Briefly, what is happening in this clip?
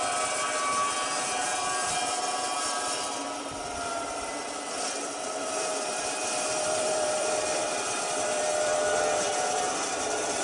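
Evolution RAGE2 355 mm tungsten-carbide-tipped chop saw cutting through a steel I-beam.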